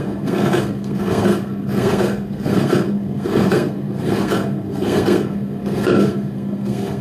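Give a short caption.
Kitchen knife chopping fresh herbs on a wooden cutting board: a run of knocks that quicken and grow louder. After a short pause.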